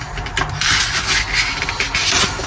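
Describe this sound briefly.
Pages of a softcover black-and-white art book being turned by hand: paper rustling and sliding in irregular bursts, with a few sharper page snaps.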